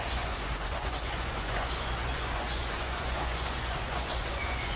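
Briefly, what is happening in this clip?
Outdoor ambience of birds calling over a steady background hiss.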